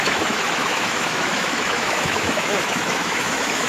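Shallow creek water running steadily over a muddy bed as a continuous rushing hiss.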